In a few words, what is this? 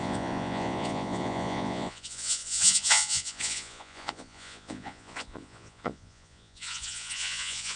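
pouring water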